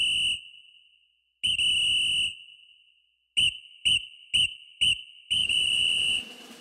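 A whistle blown in a pattern: two long blasts, four quick short ones, then a final long blast, each a single steady high tone.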